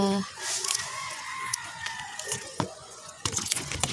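Monstera vine being pulled off a tree trunk, its clinging roots tearing from the bark in a few sharp snaps and rips, mostly in the last second or so.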